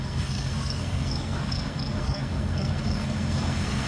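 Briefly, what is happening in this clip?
An insect chirping in dune grass.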